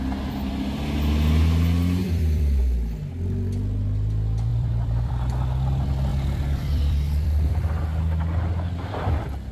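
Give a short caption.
Vehicle engines working hard on a steep climb: a minibus engine revs under heavy load.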